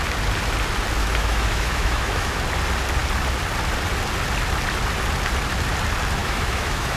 Brussels, Quai à la Houille, the fountain